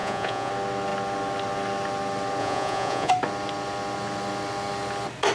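Brother IntelliFax 620 thermal fax machine printing, its paper-feed motor giving a steady whine of several tones. There is a short click about three seconds in; near the end the feed stops and a sharp click follows.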